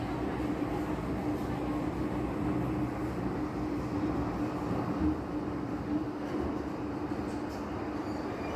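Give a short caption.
MTR M-Train electric multiple unit running, heard inside the passenger car: steady rumble of wheels on rail with a traction-motor tone.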